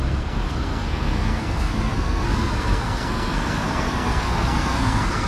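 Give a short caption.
City street traffic noise: a car drives past close by.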